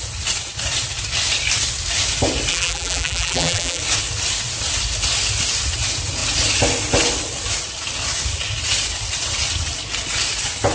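Prawns sizzling as they fry in a wok over medium heat, with a steady hiss, while a spatula tosses them, scraping and tapping against the pan several times at irregular moments.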